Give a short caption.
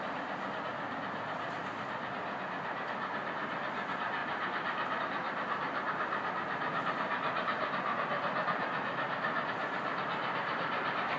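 Norfolk & Western 611, a Class J 4-8-4 steam locomotive, working hard upgrade. Its sound grows steadily louder as it approaches.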